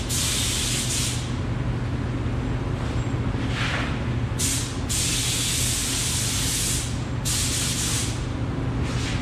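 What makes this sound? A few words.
spray gun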